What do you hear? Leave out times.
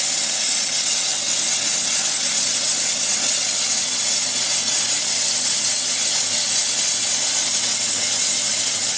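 Drillcom RD32 rock drill hammering steadily without a break, drilling a 70 mm hole with a button bit into hard grey granite; a loud, dense rattle with a strong high hiss.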